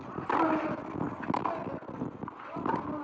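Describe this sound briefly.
Tennis rally on a clay court.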